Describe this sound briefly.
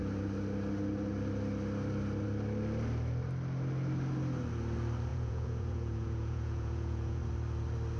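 Motorboat engine running at a steady speed under the rush of the wake.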